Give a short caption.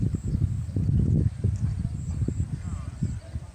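Wind buffeting the microphone in uneven low gusts, with faint distant voices at times.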